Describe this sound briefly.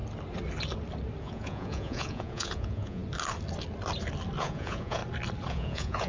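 Close-up chewing and biting of fried rice eaten by hand, with frequent small crisp crunches and clicks.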